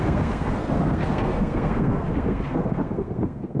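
A thunder-like rumble with crackles, the tail of a heavy hit in a film soundtrack, fading away steadily.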